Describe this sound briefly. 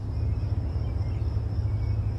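Outdoor ambience: a steady high insect buzz over a low rumble.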